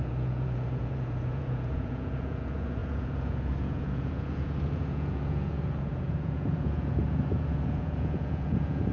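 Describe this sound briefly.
Inside a moving road vehicle: a steady low engine hum and road noise while driving.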